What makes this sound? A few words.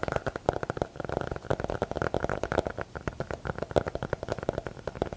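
notebook tapping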